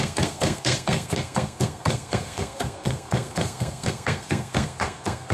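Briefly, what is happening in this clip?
Kitchen knife chopping banana heart on a plastic cutting board.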